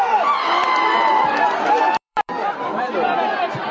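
Many voices shouting and calling over one another at a football match, with crowd chatter underneath. The sound drops out completely for a moment a little past halfway.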